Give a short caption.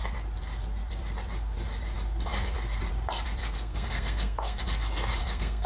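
Red chilies, garlic and salt being crushed and ground with a pestle in a wooden mortar (Indonesian cobek and ulekan): steady rubbing and scraping.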